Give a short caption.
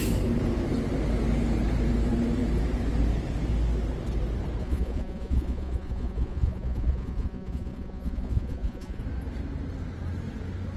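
City street traffic.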